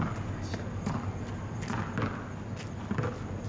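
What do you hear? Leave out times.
Basketball dribbled and bouncing on an outdoor asphalt court, sharp irregular bounces among players' running footsteps during pickup play.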